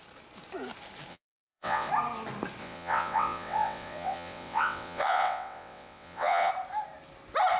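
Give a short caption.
Schnauzers barking during play: short, sharp barks coming in clusters of two or three, about fifteen in all.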